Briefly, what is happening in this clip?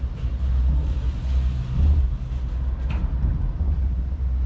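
Ride on a Garaventa six-seat chairlift: a steady low rumble with a faint hum and a few short knocks.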